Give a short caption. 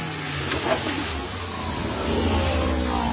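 Two motorcycles approaching and passing at speed, their engines revving.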